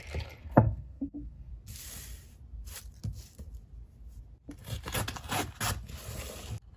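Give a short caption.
Textured blue fibre paper being torn along the edge of a ruler in three rasping tearing stretches.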